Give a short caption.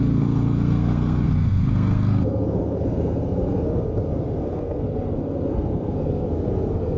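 Harley-Davidson Springer Softail V-twin engine running while under way, with wind rushing over the microphone.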